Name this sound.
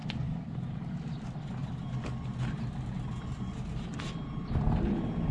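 tractor engine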